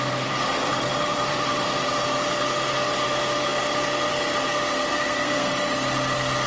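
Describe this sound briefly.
CNC wood lathe with two rotary axes and two router spindles milling two turned wooden balusters at once: a steady motor whine over the noise of the cutters chewing wood, with a low hum that swells and fades.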